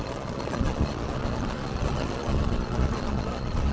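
Motor vehicle engines running with a low, uneven rumble and a faint steady hum.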